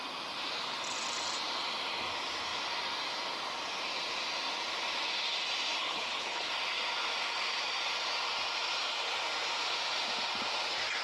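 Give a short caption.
Embraer E190 twin-jet's turbofan engines running at taxi power as the airliner turns around on the runway. A steady jet hiss and whine grows slightly louder.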